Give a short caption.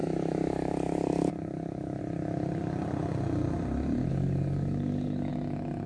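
A motor vehicle engine running steadily at low speed.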